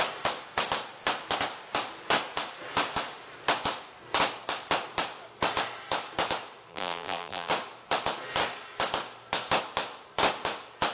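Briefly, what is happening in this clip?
Firecrackers going off in a street.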